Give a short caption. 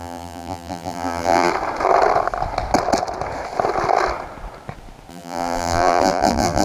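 Paintball marker firing: scattered faint pops.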